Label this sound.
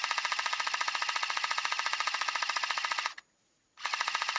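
airsoft gun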